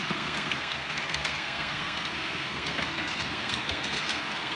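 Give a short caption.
OO gauge model train, a Warship diesel locomotive hauling passenger coaches, running along the track: a steady rolling whirr of wheels and motor with faint scattered clicks.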